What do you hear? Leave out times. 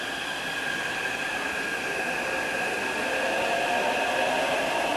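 Taipei Metro C371 train pulling out of the station.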